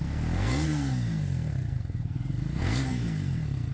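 Triumph Speed 400's 398 cc single-cylinder engine heard at its stock exhaust, idling with two throttle blips: a rev about a second in and a shorter one near three seconds, each rising and dropping back to idle.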